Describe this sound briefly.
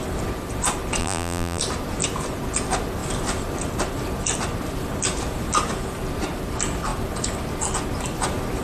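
A person chewing raw cucumber close to the microphone.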